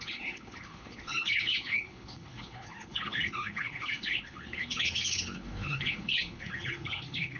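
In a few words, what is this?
parakeet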